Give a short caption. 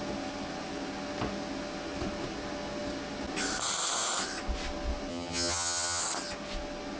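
Steel parts handled on a steel workbench: scattered knocks and clinks as metal pieces are set down and fitted together.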